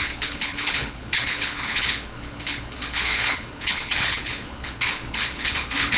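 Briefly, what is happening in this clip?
Irregular rustling, scraping and knocking from someone working in the ceiling space above a wooden ceiling, pulling fire-alarm detector wire, over a steady low hum.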